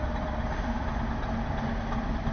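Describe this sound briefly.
V65 diesel locomotive's engine running as the locomotive moves slowly toward the listener, growing steadily louder.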